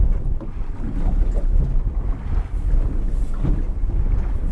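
Strong wind buffeting the microphone aboard a small boat: a steady low rumble with sea noise beneath it.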